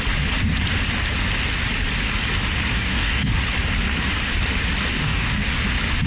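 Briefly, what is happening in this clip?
Water splashing steadily down the stone steps of a cascade fountain into a pool, with a few brief low rumbles now and then.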